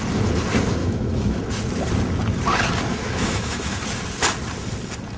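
Wind buffeting the microphone, with rustling and handling noise as a bag is rummaged through, and a sharp click about four and a half seconds in.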